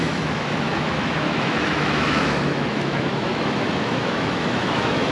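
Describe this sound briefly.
Street traffic.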